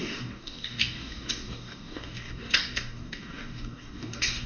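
A person chewing a mouthful of rice and chicken close to the microphone, with several sharp smacks and crunches.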